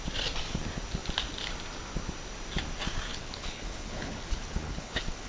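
Knife blade cutting along the packing-tape seam of a cardboard box: faint, irregular scratches and ticks.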